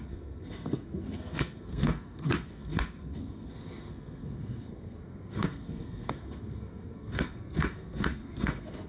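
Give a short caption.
Chef's knife cutting through peeled, fire-roasted guava and knocking on a bamboo cutting board: about fourteen sharp, irregular chops.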